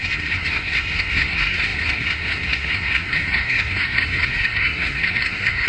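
HO scale Atlas ALCO RS3 model diesel locomotive running slowly along the track: a steady mechanical hum with many faint clicks.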